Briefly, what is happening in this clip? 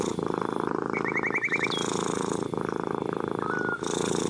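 Domestic cat purring steadily.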